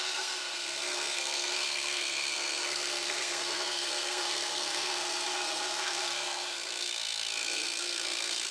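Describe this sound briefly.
Pneumatic needle gun (needle scaler) working rusty, painted chassis steel back to bare metal.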